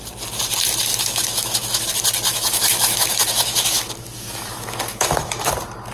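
Hands pressing and rubbing a walleye fillet in dry breading mix on a paper plate: a steady scratchy rustle of crumbs that eases off about four seconds in, with a couple of sharp taps a little after five seconds.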